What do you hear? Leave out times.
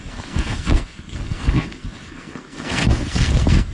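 Nylon bivvy bag and sleeping bag rustling and scraping as a person wriggles out of them, with irregular knocks and bumps against an inflatable paddleboard underneath.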